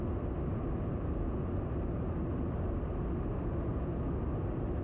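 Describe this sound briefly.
Steady in-flight cabin noise inside a KC-135 Stratotanker's boom operator pod: a constant rumble of engines and rushing air.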